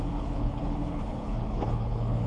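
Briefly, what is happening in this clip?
Steady low mechanical hum running at an even level, with a few faint ticks.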